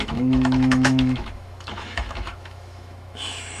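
Computer keyboard typing: a quick run of keystrokes in the first two and a half seconds as a search query is typed. Over the first keystrokes a man holds a drawn-out hesitant "euh" for about a second.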